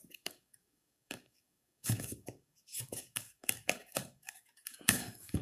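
Hands handling a sealed cardboard smartwatch box and working at its seal to open it: a few faint clicks, then from about two seconds in a run of short, irregular clicks and scratches of fingers and card.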